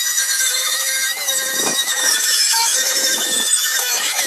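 Small angle grinder running with its disc against weld beads on a steel lawn-mower deck: a steady high whine over a grinding hiss, wavering slightly in pitch as it works the metal.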